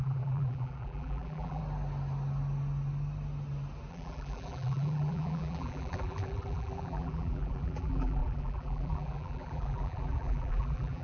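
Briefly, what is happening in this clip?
Infiniti Q50's engine and exhaust drone heard from inside the cabin while driving in traffic. The low note rises and falls several times as the automatic gearbox shifts and the car speeds up and slows, over steady road noise.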